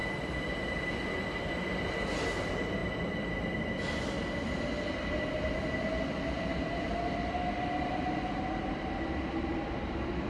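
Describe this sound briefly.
London Overground electric train pulling out of an underground platform and accelerating away, its motor whine rising slowly in pitch over a steady rumble and a steady high tone.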